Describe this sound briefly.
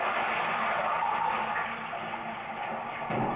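A wall-hung toilet flushing.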